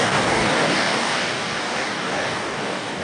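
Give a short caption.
Sea surf washing onto a sandy beach.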